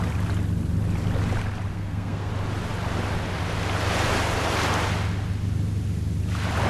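Small waves breaking and washing up a sandy beach, with a larger surge of foam about four seconds in and another near the end, over a steady low rumble.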